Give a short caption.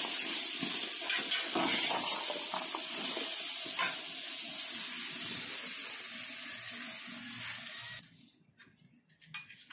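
Chicken and pea keema sizzling in a pan while a utensil stirs it, with repeated scraping strokes against the pan.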